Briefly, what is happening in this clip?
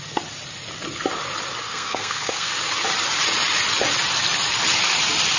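Marinated chicken pieces dropped from a steel bowl into hot oil and fried onions in a nonstick pan.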